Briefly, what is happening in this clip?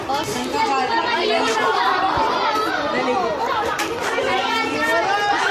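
Many children talking and calling out over one another: a steady, overlapping group chatter of kids' voices with no single speaker clear.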